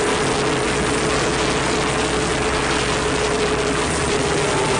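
Steady engine and road noise of a car driving at speed, heard from inside the cabin, with a faint steady hum under it.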